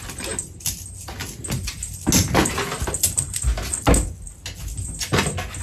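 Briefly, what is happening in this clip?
A cat scrambling and batting at a feather wand toy on a wooden floor, with the cardboard multipack carrier around its body rustling and knocking. Irregular thumps and scuffs.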